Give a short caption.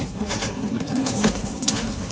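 Kitchen faucet running into a stainless-steel sink while small parrots bathe under the stream, splashing and flapping their wings in the water. The splashes come as many short irregular slaps over the steady patter of water on the steel.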